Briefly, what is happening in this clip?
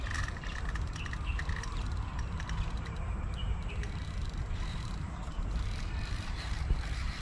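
Spinning reel being wound in bursts under the load of a hooked fish.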